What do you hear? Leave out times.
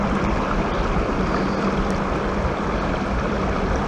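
Steady rush of river current flowing around an angler wading in the water.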